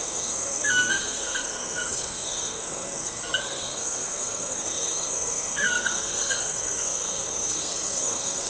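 Black-mandibled toucan calling: a yelping phrase of a rising note followed by two or three shorter notes, repeated four times about every two to three seconds. A steady high hiss of insects runs underneath.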